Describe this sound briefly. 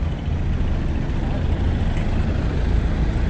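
Road traffic passing close by: the engines of heavy vehicles rise and fall in pitch over a steady low rumble.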